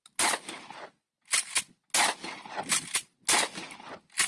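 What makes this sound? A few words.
shotgun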